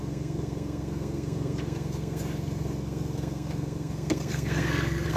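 A small engine or motor runs steadily throughout. Near the end there is a knock, then water splashes as a plastic bowl is dipped into a tub of water.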